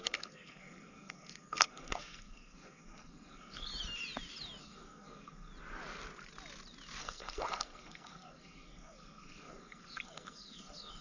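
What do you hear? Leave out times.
Birds calling over marshland in short, falling chirps.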